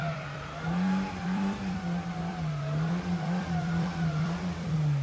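Off-road vehicle's engine revving hard under load, the revs wavering up and down, then falling away near the end.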